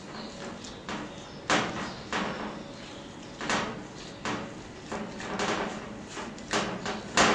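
Bread dough being kneaded by hand in a glass bowl: short, irregular pushes and slaps of the dough against the glass, about one a second, the loudest near the end.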